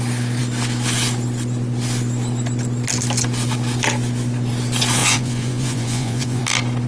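A few faint rustles and sharp clicks from craft pieces being handled off to the side, over a steady low electrical hum.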